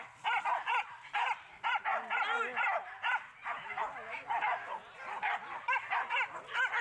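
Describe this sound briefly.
A pack of hunting dogs barks and yelps almost without pause in a fast, overlapping chorus, with a few drawn-out yelps among the barks.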